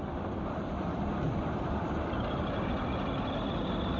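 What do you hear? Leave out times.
MÁV Class M40 diesel switcher locomotive running up and passing close by, its diesel engine running loudly and steadily.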